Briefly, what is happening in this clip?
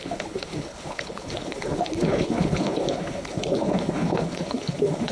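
Muffled underwater sloshing and gurgling of water against a handheld action camera held below the surface, with frequent short sharp clicks and pops scattered throughout.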